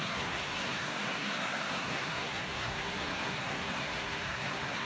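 Steady rain falling on a corrugated metal roof: an even, unbroken hiss.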